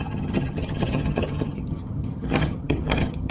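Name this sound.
scraper tool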